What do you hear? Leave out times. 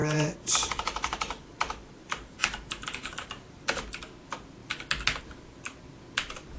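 Typing on a computer keyboard: irregular quick keystroke clicks, coming in short runs with small pauses.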